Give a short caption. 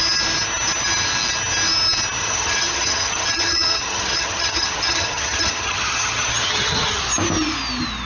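Handheld rotary tool running at high speed with a steady high whine, its bit grinding against the cut edge of a glass bottle neck to smooth it into a bottleneck slide.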